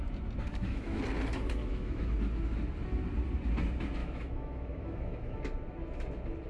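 Coaches of the Jacobite steam train running along the track: a steady low rumble and rattle, with a few sharp clacks.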